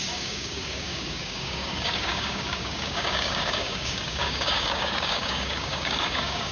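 Many small beads sliding and pattering through wooden sound boxes as the boxes are tilted and turned by hand: a dense rattle of tiny clicks, thicker from about one and a half seconds in.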